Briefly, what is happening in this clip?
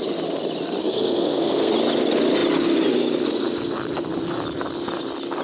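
Radio-controlled Axial SMT10 mud truck driving over snow, its brushless electric motor and drivetrain whining and rising and falling in pitch with the throttle, with scattered short ticks.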